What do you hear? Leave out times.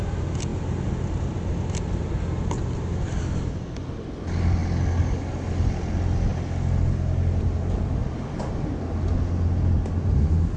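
City street traffic.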